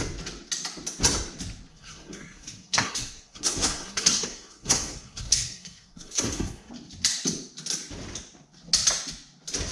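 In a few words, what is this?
boat transom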